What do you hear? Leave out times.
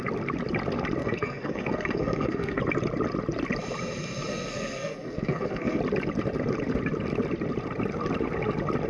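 Scuba diver breathing through a regulator underwater.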